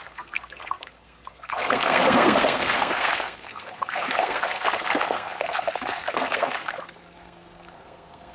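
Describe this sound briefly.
Ornamental pond fish splashing and thrashing in shallow water in a spawning chase.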